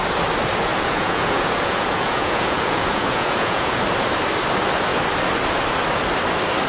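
Steady, even rush of wind noise on the microphone of a camera on a moving bicycle, riding into strong wind.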